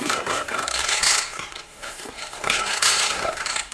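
A traditional wooden hand loom being worked, giving rasping, rubbing swishes of threads and wooden parts. The sound comes in two spells, with a lull about halfway.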